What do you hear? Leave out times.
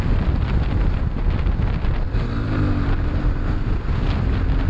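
Yamaha FZ25's 249 cc single-cylinder engine running through its stock exhaust at road speed, its note rising and falling several times as the throttle changes. Heavy wind noise on the microphone.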